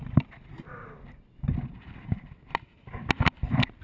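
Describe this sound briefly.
Footsteps on a leaf-strewn gravel path and irregular knocks and clicks of gear being handled.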